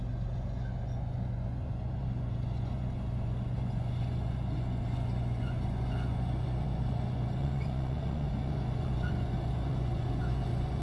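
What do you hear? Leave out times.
Diesel engine of a Caterpillar crawler bulldozer running steadily.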